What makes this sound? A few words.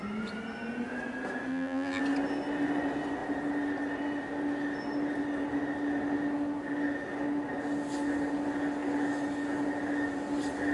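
ship horn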